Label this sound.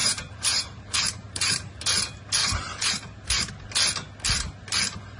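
ratchet wrench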